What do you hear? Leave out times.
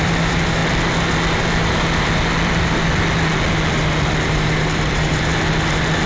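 Wind buffeting an uncovered camera microphone on a moving Yamaha FZ1 motorcycle, over the inline-four engine's steady drone.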